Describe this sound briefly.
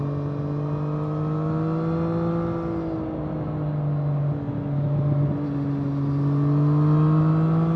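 2024 Triumph Street Triple RS's 765 cc three-cylinder engine on its stock exhaust, running under way with wind rush. The engine note rises and falls through the bends.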